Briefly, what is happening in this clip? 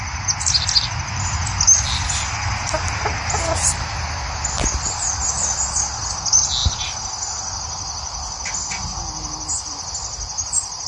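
Chickens clucking softly now and then at close range, over a steady high chirring of insects.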